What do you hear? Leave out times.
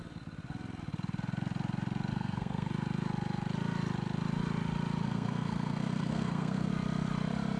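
125cc motorcycle engine running under way, its pitch rising and falling with the throttle, over steady wind and road noise.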